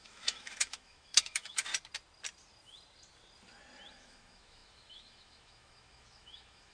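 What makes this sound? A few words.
air rifle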